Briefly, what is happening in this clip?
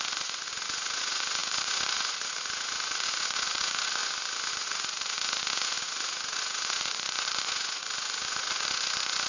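MIG welding arc on a vertical-up weld with .035 wire, burning as one continuous bead: a steady hiss and crackle that runs without a break.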